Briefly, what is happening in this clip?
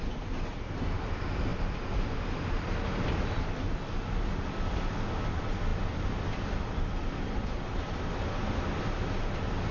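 City bus driving on wet roads in the rain, heard from inside the cabin near the driver: a steady low engine drone mixed with tyre and road noise.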